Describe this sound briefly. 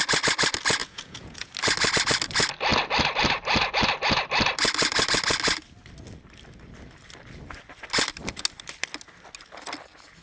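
Airsoft rifles firing on full auto.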